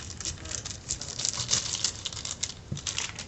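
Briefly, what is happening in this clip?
Clear plastic packaging crinkling in light, irregular crackles as it is pressed inked side down onto paper and peeled off again.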